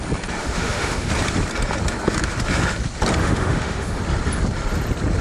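Mountain bike ridden fast over a rough dirt trail: tyres rolling over dirt and roots, with steady rattling and clicking from the bike's chain and frame, and a low rumble of wind on the microphone.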